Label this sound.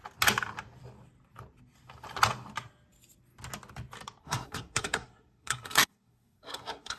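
plastic toy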